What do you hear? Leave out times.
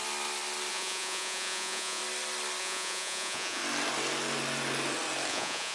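Bosch PST 650 jigsaw running at speed and cutting through a laminate board, a loud steady buzz with a hum of steady tones.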